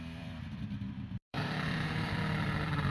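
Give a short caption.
Two-stroke snowmobile engine running and revving up and down, its pitch rising and falling as the throttle changes.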